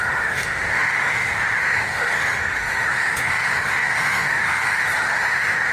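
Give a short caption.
Din of a large flock of birds calling over one another, a dense, unbroken chatter that holds steady throughout.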